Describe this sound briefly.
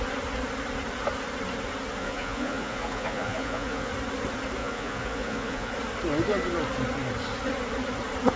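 Steady buzzing of a large swarm of Korean native honeybees (Asian honeybees) pouring out of the hive entrance as the colony swarms.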